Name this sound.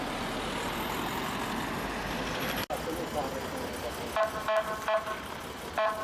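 siren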